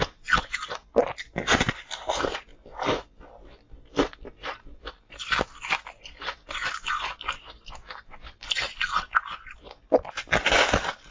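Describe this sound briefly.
A person biting off and chewing pieces of ice, with dense, crisp crunches coming in quick runs and short pauses between bites.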